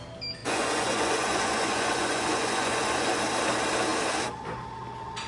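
Automatic bean-to-cup coffee machine starting a drink after a button press: a loud grinding noise runs for about four seconds and cuts off suddenly. A steady humming tone follows as the machine moves on to brewing.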